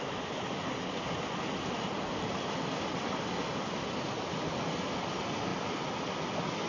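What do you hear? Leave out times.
Fast tidal rapids rushing and breaking into a standing wave.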